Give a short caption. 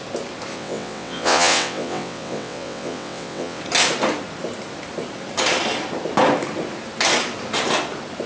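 Bent paper-clip hooks being pulled from strips of dried chicken and dropped onto a stainless-steel worktop.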